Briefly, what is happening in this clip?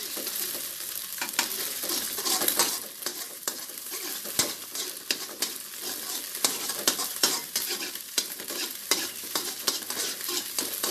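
Beaten eggs sizzling in oil in a wok as they are scrambled, with a metal utensil repeatedly scraping and clicking against the pan.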